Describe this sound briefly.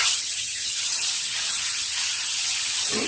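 Water running steadily from a hose, a constant hiss.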